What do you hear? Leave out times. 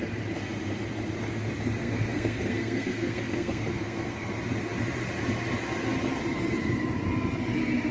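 Deutsche Bahn ICE high-speed train running in along the platform track and passing close by, a steady rumble of wheels on rail that grows louder as it nears.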